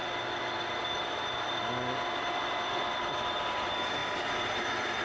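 Nardini Mascote MS-1440E gap-bed engine lathe running with its spindle at top speed, 2000 RPM, on the high setting of its two-speed motor: a steady whine and hum from the headstock gearing and motor.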